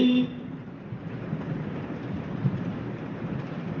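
A man's chanted, held note ends about half a second in, followed by a steady hiss of background noise with no voice.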